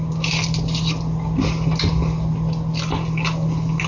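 A person chewing a mouthful of burger close to the microphone: soft wet smacks and clicks every second or so, over a faint steady low hum.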